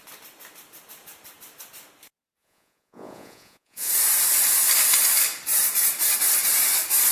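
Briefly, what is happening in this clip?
Spray paint hissing out of the nozzle in a long run of sprays with short breaks, coating a plastic part.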